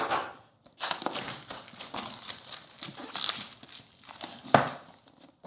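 Clear plastic shrink wrap being peeled and pulled off a cardboard iPad box by hand, crinkling and tearing irregularly, with one sharp crack about four and a half seconds in.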